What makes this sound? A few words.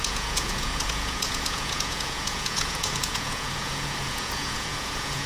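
keyboard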